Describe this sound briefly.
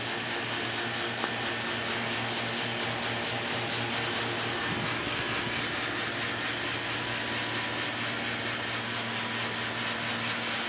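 Carrier Infinity central air conditioner outdoor unit running steadily: a constant low hum over an even rush of air.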